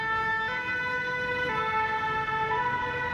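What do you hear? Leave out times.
French two-tone emergency vehicle siren sounding its two alternating notes steadily and loudly.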